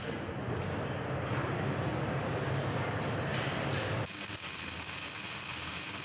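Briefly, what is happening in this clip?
Gas-metal-arc (MIG/MAG) welding.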